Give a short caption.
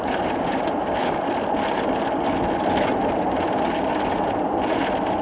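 Steady rumble of road and engine noise inside a moving vehicle, with sharp knocks.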